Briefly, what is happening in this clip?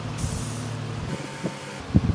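Fingers handling a tiny motor and a small 3D-printed plastic holder.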